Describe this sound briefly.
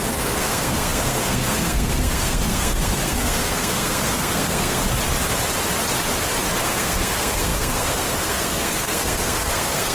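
Steady, soft rain hiss with thunder.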